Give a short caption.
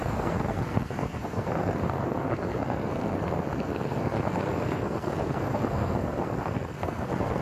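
Raptor 2 hub-motor electric skateboard riding fast: steady wind rush over the microphone mixed with the roar of its wheels rolling on the track.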